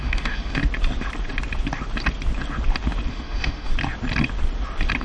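A runner's footfalls on a paved path, about three steps a second and evenly spaced, over a low steady rumble from a jogging stroller rolling along.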